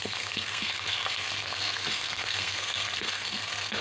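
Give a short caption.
Ginger strips sizzling in hot oil in a metal pan, stirred with a wooden spatula that scrapes and knocks against the pan in frequent sharp clicks over a steady hiss.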